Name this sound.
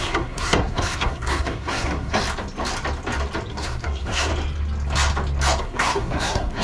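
ratchet wrench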